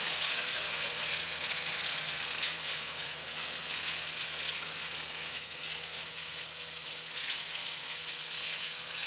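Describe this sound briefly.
Farm tractor's diesel engine running steadily under load as it pulls a 17-tine chisel cultivator through the soil, with a dense, hissy mechanical noise.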